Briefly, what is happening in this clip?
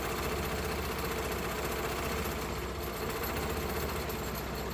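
Suzuki F6A three-cylinder carbureted engine idling steadily from a cold start, rough and shaking, its idle climbing gradually toward 800 rpm as it warms.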